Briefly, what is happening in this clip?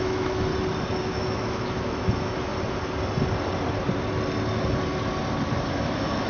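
Car engine idling steadily, a low even hum with no revving.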